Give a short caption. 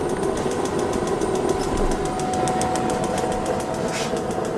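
Ryobi One+ P3810 hybrid propane heater running just after ignition: its fan and propane burner make a steady hum with a fast, light ticking.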